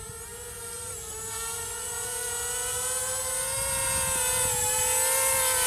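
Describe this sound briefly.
Racing quadcopter's electric motors and propellers giving a steady whine, the pitch wavering as the throttle changes.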